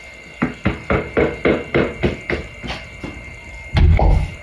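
A rapid run of light knocks, about four a second, growing fainter, then one heavier, deeper thump near the end.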